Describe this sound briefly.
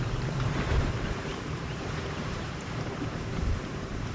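Wind buffeting the microphone: a steady low rumble.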